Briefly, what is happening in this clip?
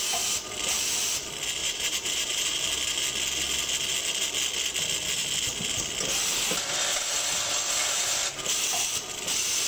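Automatic drilling-and-tapping machine and its vibratory bowl parts feeder running: steady mechanical noise with a strong hiss, its character changing a few times.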